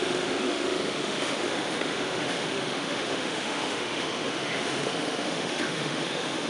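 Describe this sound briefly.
Steady outdoor background noise: an even hiss with a faint, steady high-pitched whine over it and a few faint ticks.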